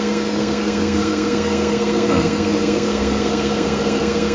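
Two cooling fans in a powered electrical cabinet running steadily, a continuous whirr with a steady low hum under it.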